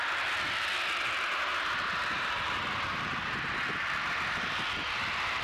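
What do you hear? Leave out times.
Natural gas blowdown at a compressor station: gas venting under pressure from a vent stack, making a loud, steady jet-like hiss.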